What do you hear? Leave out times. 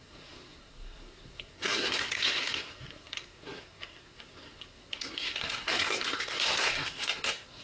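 Plantain chips crunching in about six separate bursts as they are eaten and handled in glass dishes.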